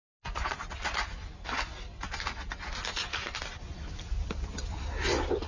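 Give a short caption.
A plastic bag crinkling as a crumbly topping is shaken out of it over braised meat, in short scattered rustles.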